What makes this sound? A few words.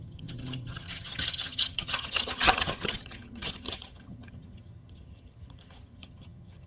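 card pack wrapper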